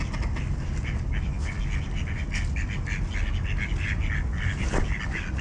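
A group of mallard ducks quacking, short calls in quick succession, over a steady low rumble. A single sharp click about five seconds in.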